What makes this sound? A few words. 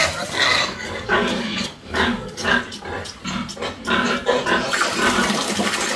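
pig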